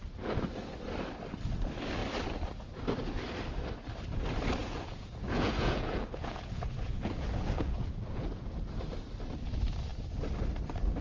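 Wind buffeting the camera microphone, with the hiss of a Capita Spring Break Slush Slasher snowboard's edge scraping across packed snow, swelling and fading with each turn.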